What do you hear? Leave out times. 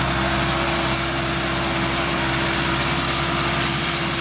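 Tractor engine running steadily while pulling a finger-wheel hay rake, with the rake wheels rustling and swishing through cut hay.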